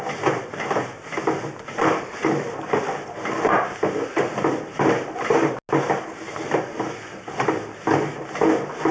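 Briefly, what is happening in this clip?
Sewer inspection camera push cable being fed down a cast iron drain line, with irregular knocks, clicks and scraping as the cable and camera head are pushed along. A few louder knocks stand out among many small ones.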